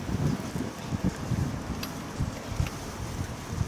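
Wind buffeting an outdoor microphone: uneven low rumbling gusts, with a couple of faint ticks about two and three seconds in.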